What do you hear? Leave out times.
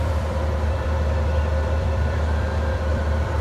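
Bobcat mini excavator's diesel engine running steadily, heard from inside the cab, with a deep constant hum.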